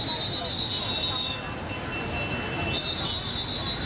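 Steady rushing of the flooded Narayani river, with a high-pitched steady whine over it that drops out for about a second in the middle.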